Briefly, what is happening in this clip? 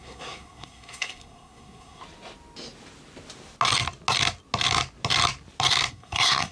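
A few faint knocks of wooden boards being handled.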